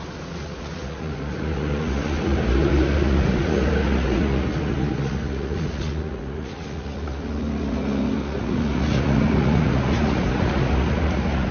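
A motor vehicle's engine running, swelling louder twice and easing off, with the crinkle of plastic bubble wrap being handled.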